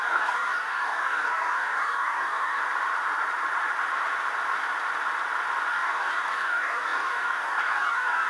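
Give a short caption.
Steady road and cabin noise of a moving car, picked up by a windshield-mounted dashcam microphone.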